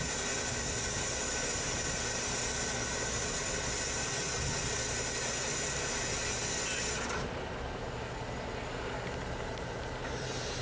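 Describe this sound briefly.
Mobile crane's diesel engine running steadily under load as it hoists a concrete floodgate panel.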